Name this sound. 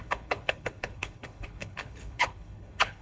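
kissing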